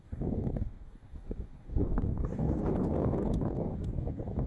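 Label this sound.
wind noise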